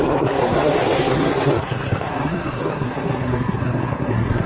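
Motorbike riding along a road: the engine running steadily under a rush of wind on the microphone, the wind stronger in the first second or two.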